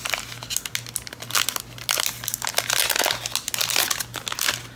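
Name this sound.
packaging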